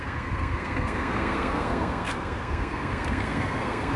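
Steady street traffic noise from passing cars, an even rush with a low rumble under it. A single short click a little past halfway through.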